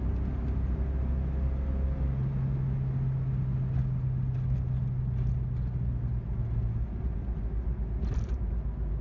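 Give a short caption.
Alfa Romeo 33's 1351 cc flat-four boxer engine with twin twin-choke carburettors, running on new Bosch spark plugs, heard from inside the cabin while cruising: a steady low engine hum whose tone shifts several times, over road noise and a few light knocks.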